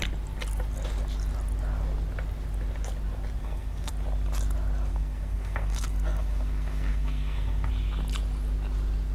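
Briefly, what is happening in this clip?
Close-miked chewing, biting and wet mouth clicks of a person eating rice and curry by hand, over a steady low hum.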